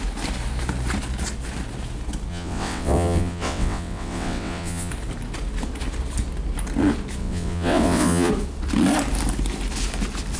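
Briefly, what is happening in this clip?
Zipper of a K&F Concept camera backpack being pulled closed around the bag, a rasping zip with rustling and handling of the fabric.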